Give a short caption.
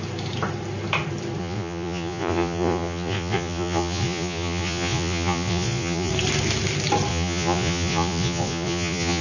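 Sliced garlic and green chillies sizzling in hot oil in a nonstick frying pan, stirred with a wooden spatula that clicks and scrapes against the pan now and then.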